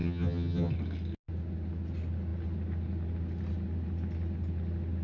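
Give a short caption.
Tomato-and-egg sauce simmering in a metal pan, over a steady low hum.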